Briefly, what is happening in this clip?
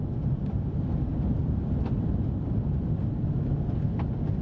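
Cabin noise inside an Airbus A330-300 airliner: a steady, loud rumble of its engines and the airflow.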